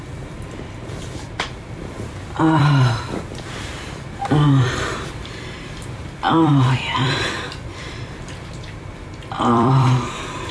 Sound effects > Human sounds and actions
The Push
The room was hushed, save for the faint creak of the bed and the rhythm of their breaths. His skin was warm against hers, the weight of his presence grounding, familiar, and electrifying all at once. As he entered her, slowly, deliberately, the world seemed to narrow to that single point of contact. She moaned deeply—satisfaction at last—her fingers tightening on his back. Soft moans slip past her lips, not loud, but layered with pleasure and the ache of deep connection. The air held the scent of skin and warmth, and the sound that followed was part whisper, part surrender—intimate in a way words could never quite capture.
couple, moan, sex, wet